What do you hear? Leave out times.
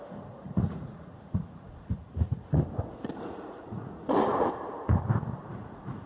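Tennis balls struck by rackets and bouncing on the court in a reverberant indoor hall: sharp, echoing hits in several short rallies.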